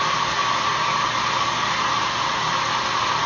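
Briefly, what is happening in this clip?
Speed Queen top-load washing machine filling.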